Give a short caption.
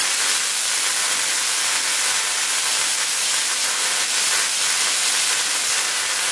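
A short squirt of a spray bottle.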